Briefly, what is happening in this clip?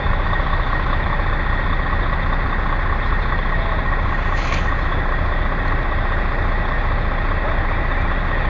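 Vintage John Deere tractor engine idling steadily.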